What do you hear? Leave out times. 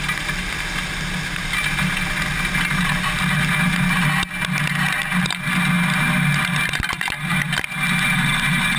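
Shelled corn pouring from a Claas combine's unloading auger into a grain cart, a continuous rushing hiss with a dense patter of kernels striking the camera.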